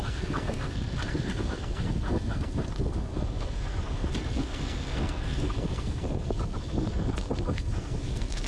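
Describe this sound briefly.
Wind buffeting the microphone and trail rumble from a mountain bike being ridden.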